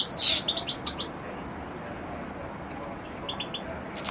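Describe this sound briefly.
European goldfinch singing.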